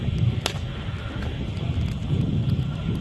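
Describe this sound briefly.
Dry sticks and twigs being handled and broken by hand.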